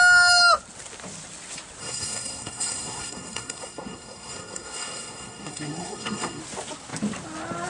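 A rooster crowing, its long held final note ending about three-quarters of a second in. Then quieter knocks and rustling.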